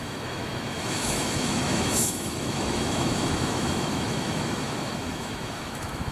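Sea surf on a shingle beach: a steady rush that swells as a wave comes in about one and a half seconds in, with a brief hiss of water over the pebbles.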